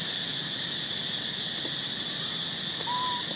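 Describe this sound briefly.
Steady high-pitched drone of forest insects, with a few short hooting calls over it, one here and there.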